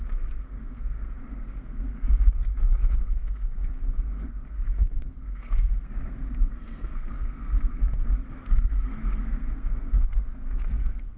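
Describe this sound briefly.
Downhill mountain bike ridden fast over a dirt trail: a steady rumble of tyres and wind on the GoPro's microphone, with the bike rattling and knocking over bumps.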